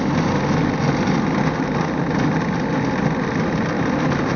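Food processor motor running steadily as it kneads brioche dough.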